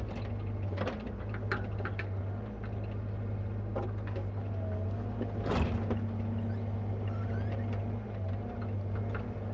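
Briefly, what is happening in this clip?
Bobcat mini excavator's diesel engine running steadily under digging load while trenching. Several sharp knocks and scrapes come through as the bucket bites into rocky soil.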